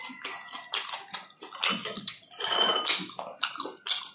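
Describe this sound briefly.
A person chewing a mouthful of boiled pork and rice close to the microphone, with many short, irregular wet clicks of the mouth and lips.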